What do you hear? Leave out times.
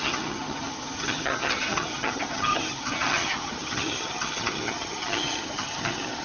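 Standing steam locomotive (NM25) hissing steam, over a steady low hum.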